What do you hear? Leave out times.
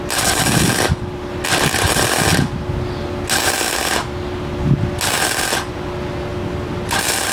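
MIG welder stitch-welding the steel sheet metal of a Rambler American's engine bay.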